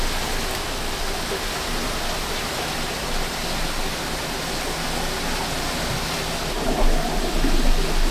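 Steady rushing hiss over a faint low hum, with a few louder bumps near the end.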